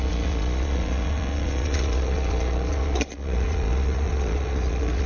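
Sachet-counting machine's rotary bowl feeder and drive motor running with a steady low hum and a whine of several steady tones above it. There is a light click about one and a half seconds in, and a sharp click about three seconds in, where the sound briefly dips.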